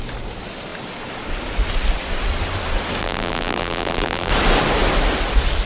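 Ocean waves surging and rushing, a steady wash of water noise over a low rumble that swells about one and a half seconds in.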